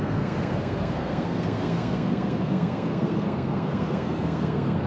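Off-road vehicle engine running steadily while driving along the beach: a constant low hum under a hiss of wind.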